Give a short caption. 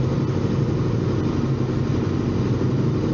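An engine running steadily.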